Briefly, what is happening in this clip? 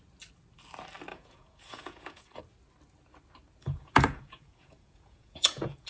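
Close-miked biting and chewing of a buttered ear of sweet corn: soft wet crunching with scattered sharp clicks.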